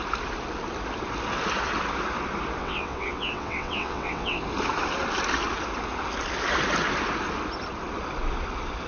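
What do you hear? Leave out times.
Water ambience.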